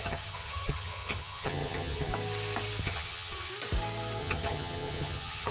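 Pork and tomatoes sizzling in a pan as they are stirred, with a utensil knocking against the pan again and again.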